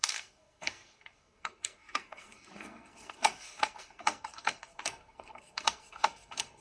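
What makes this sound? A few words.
printer disassembly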